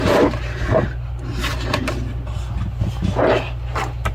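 Coloring book pages being turned: two louder paper swishes about three seconds apart, with light rustles and ticks of paper between them.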